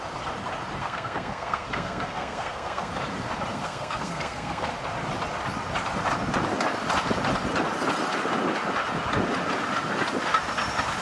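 Train hauled by GER Y14 0-6-0 steam locomotive No. 564 running on the line, its wheels clicking over the rail joints, a little louder from about halfway.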